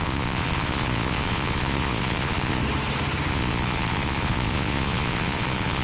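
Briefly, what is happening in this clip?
Large band sawmill running steadily while its blade rips through a big albasia (sengon) log. The sound is a constant low machine drone with a hiss of cutting above it.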